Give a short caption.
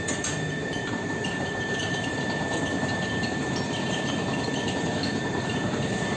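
Motorised sliding iron gate opening.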